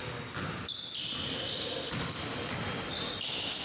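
Basketball bouncing on a hardwood gym court, a few separate thuds, with sneakers squeaking sharply on the floor in short high squeals from about half a second in.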